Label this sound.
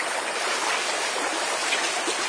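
creek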